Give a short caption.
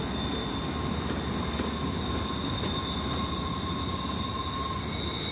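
Freight train of intermodal well cars rolling through a curve: a steady rumble of wheels on rail.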